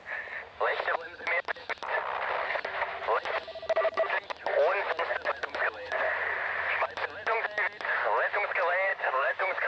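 A voice coming over a two-way radio, thin and tinny, with hiss between the phrases.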